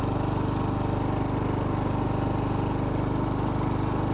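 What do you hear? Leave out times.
Lawn tractor engine running at a steady speed while driving, its throttle worked by a home-made foot pedal.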